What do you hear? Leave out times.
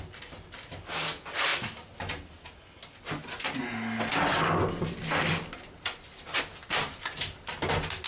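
A metal screwdriver clicking, tapping and scraping against a computer motherboard and its steel case as the motherboard screws are worked out.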